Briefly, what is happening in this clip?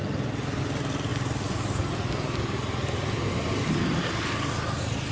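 Steady hiss of falling rain over a vehicle engine idling at a low, even hum.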